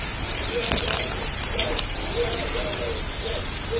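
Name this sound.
dove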